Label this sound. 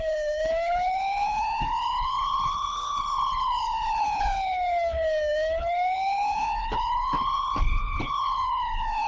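police siren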